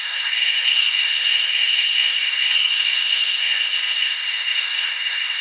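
Milling machine cutter turning and cutting metal: a steady machining hiss with a high, even whine, as it shapes the cylindrical top of a camshaft bearing cap.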